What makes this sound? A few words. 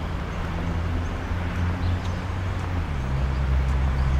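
vehicle engine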